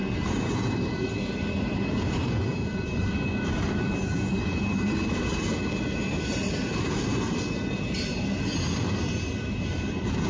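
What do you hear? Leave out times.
Double-stack intermodal freight cars rolling steadily past a grade crossing: a loud, continuous rumble of steel wheels on rail, with irregular clacks as the wheel sets pass over joints, and a thin steady high squeal from the wheels.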